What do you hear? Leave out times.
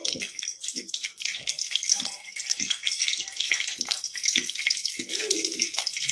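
Cooking oil heating in a steel kadai over a gas flame, sizzling with a steady hiss and fine crackling that grows a little louder as the oil gets hot.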